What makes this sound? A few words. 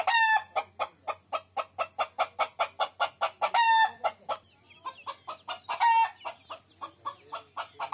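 chicken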